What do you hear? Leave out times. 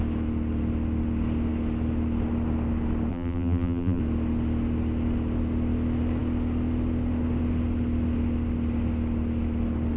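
Motorcycle engine running at a steady cruise under wind and road noise.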